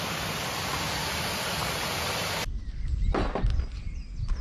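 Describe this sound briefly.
Steady rush of water pouring over a small stepped weir in woodland.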